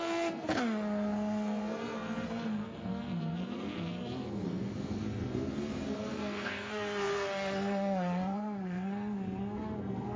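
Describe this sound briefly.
Autocross race cars running flat out on a dirt track, engines revving up and down as they pass through the bend.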